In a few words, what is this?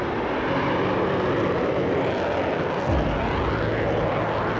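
jet engine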